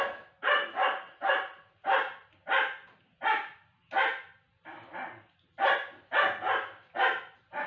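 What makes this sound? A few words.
dog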